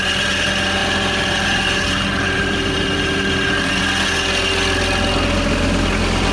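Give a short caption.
Riding lawn mower's engine running steadily.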